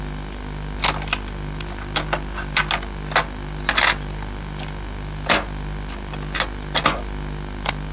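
Hand-operated controls of a portable stereo cassette player clicking and clacking: about fifteen short, irregular clicks, the loudest a little past the middle, over a low steady hum.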